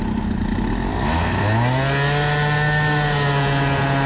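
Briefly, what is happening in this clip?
Tuned 50cc two-stroke moped engine with a Polini cylinder and BOOST cylinder head, ridden hard.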